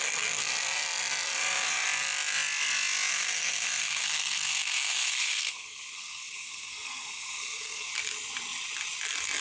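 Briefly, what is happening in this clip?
Homemade cutter, a water-pump motor spinning a small cutting disc, grinding through a thin piece of wood with a steady high grinding noise.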